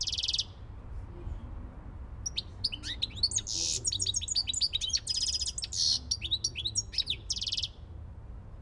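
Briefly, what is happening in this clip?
European goldfinch singing: rapid liquid twittering broken by dense buzzy trills.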